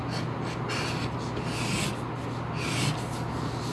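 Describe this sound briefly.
Pencil scratching across paper in a string of short, uneven strokes, over a steady low hum.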